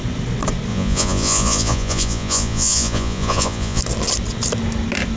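Scissors snipping through plastic shrink-wrap on a plastic toy container, with irregular sharp clicks and crinkling crackles of the wrap.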